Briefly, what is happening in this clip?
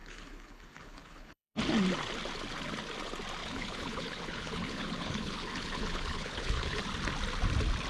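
Running water of a stream, a steady rushing flow.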